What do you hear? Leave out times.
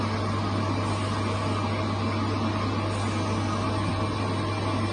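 Mikron WF 31 C tool milling machine running with a steady low hum.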